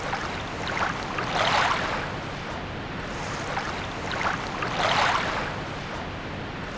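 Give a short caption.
Ocean surf.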